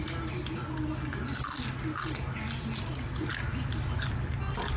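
Crunching bites into the crisp tail of a fried perch, air-fried with seasoning and no batter, then chewing. One sharp crunch about one and a half seconds in is the loudest, with lighter crunches after it.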